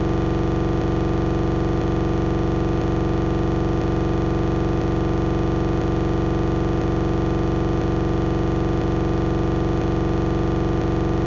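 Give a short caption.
A steady hum at one pitch over a faint low drone, unchanging throughout.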